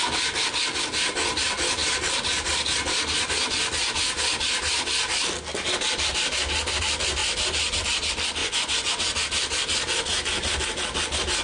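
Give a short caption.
Hand-sanding a steel knife blade with abrasive paper on a block.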